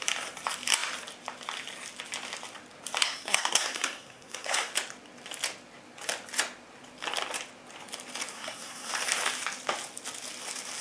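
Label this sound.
plastic packaging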